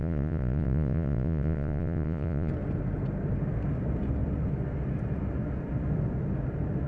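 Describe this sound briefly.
Steady low rumble of a car driving along an asphalt highway, heard from inside the cabin: engine and tyre noise at an even cruising speed.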